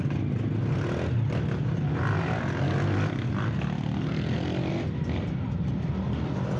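Many motorcycle engines, mostly dirt bikes, running together in a loud, steady din.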